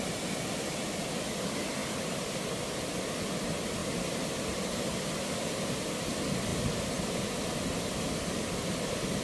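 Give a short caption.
Steady rushing of river water pouring out through the open sluice gates of a barrage weir, a continuous even roar of turbulent water.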